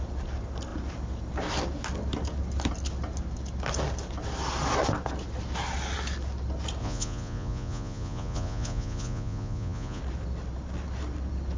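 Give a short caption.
Bangles on the wrists clinking and jingling lightly with scattered small clicks while hand-stitching, with a few longer rustles of cloth and thread being pulled through.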